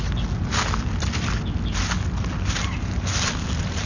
Huanhe W. Rd., Banqiao Dist., New Taipei City - Wetlands
Wetland, Bird calls
Rode NT4+Zoom H4n